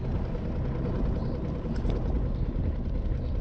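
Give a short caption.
Steady rumble of wind buffeting the microphone on open water, with a faint steady drone underneath and a couple of light clicks while a fish is unhooked.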